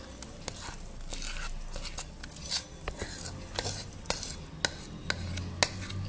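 Thick cake batter being poured and scraped out of a bowl into a steel cake tin, the utensil knocking and scraping against the metal in irregular light clinks, several a second.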